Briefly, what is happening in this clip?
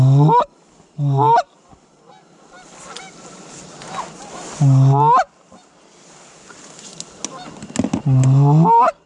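Canada goose calling.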